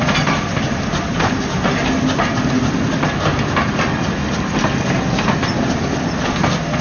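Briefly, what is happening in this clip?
Railway coaches running past: a steady rumble with repeated clicks of wheels over rail joints.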